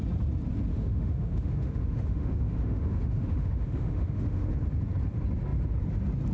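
Steady, loud low rumble of a car's engine and tyres on the road, heard from inside the cabin while driving.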